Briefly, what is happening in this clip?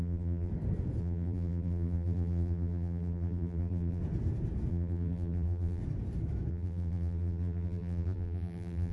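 Airbus A330 cabin noise at the window seat during landing: a steady rumble of engine and airflow noise.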